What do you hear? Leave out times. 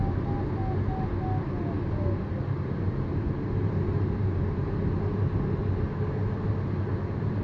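Steady rush of airflow around an LS4 glider's cockpit and canopy in gliding flight, with no engine.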